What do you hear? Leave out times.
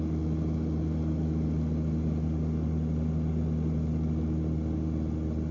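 Propeller airplane's engine and propeller heard from inside the cabin in level flight: a steady, loud drone with a low humming tone whose upper notes slowly swell and fade a few times.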